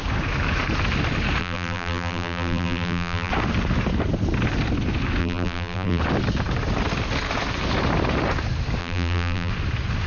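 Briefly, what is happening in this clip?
Wind buffeting an action camera's microphone as a downhill mountain bike descends at speed, with tyres running over dirt and loose gravel and scattered clicks and knocks from the bike over the rough ground.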